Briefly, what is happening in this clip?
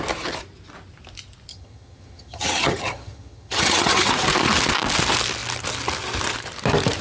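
Packaging being torn open and handled by hand: tearing and crinkling with sharp clicks and knocks.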